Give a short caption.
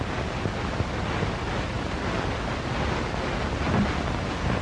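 Steady hiss and crackle of a worn 1930s optical film soundtrack, with a few faint clicks.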